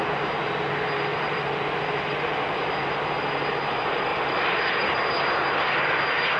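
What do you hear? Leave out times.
Cessna Citation CJ3's twin Williams FJ44 turbofans at takeoff power as the jet accelerates down the runway.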